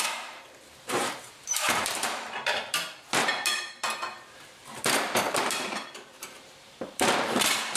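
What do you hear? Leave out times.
Locking C-clamp pliers being snapped open and set down one after another on a steel workbench: an irregular run of metal clanks and clatters, some of them ringing, as a beaded sheet-metal patch panel is freed from a homemade steel beading jig.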